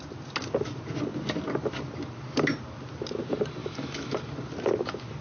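Scattered clicks and taps of multimeter test probes being handled and set against the pins of an idle air control motor, with the loudest knocks about 2.3, 4.1 and 4.5 seconds in, over a steady low hum.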